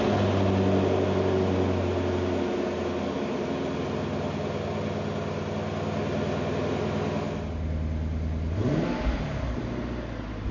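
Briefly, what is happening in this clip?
2016 Lexus GS F's 5.0-litre V8 fires up with a flare and settles to a steady idle.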